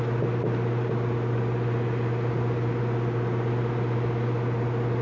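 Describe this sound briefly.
A steady low hum runs throughout.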